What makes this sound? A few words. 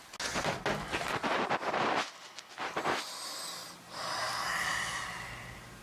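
sheet metal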